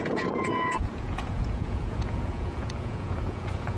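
Car noise with wind on the microphone and a brief beep in the first second, then a quieter, low, steady rumble, as of a car rolling slowly or idling.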